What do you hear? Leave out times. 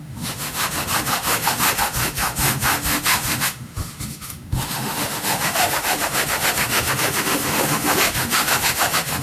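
A paintbrush scrubbing diluted fabric paint into a terry-cloth hand towel: quick back-and-forth strokes of the bristles rubbing on the fabric, in runs broken by a few short pauses.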